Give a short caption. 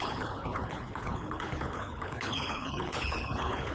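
Table tennis multiball drill: balls fed from a bucket click in a quick, uneven stream off the bats and the table as one player feeds and the other returns them.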